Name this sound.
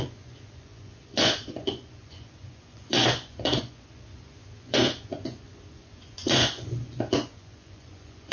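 soldering iron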